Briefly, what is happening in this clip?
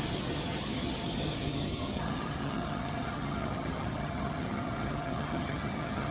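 Steady low rumble of a train on the line.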